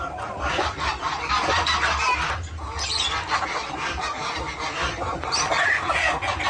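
Chickens clucking and calling, many short calls overlapping.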